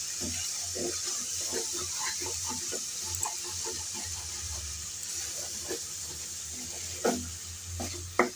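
Wooden spatula stirring and scraping a thick onion-and-spice masala around an aluminium pan, with a soft steady sizzle of the paste frying in oil and a little water; two sharper taps of the spatula on the pan near the end.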